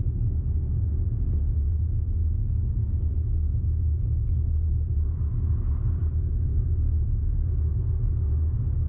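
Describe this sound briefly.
Audi car being driven, with a steady low rumble of engine and road noise.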